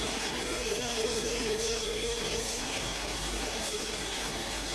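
Machinery on a sauce-bottle packing line running: a steady, even whir with a constant mid-pitched hum.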